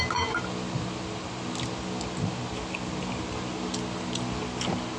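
A metal spoon clinks against the plate a few times at the start. Then a mouthful of rice and dinuguan (pork blood stew) is chewed close to the microphone, with soft wet mouth clicks over a steady low hum.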